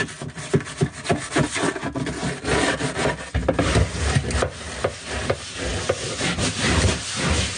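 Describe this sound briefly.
Stiff plastic hand scrub brush scrubbed rapidly back and forth over a rust-stained locker floor: a continuous rasping rub.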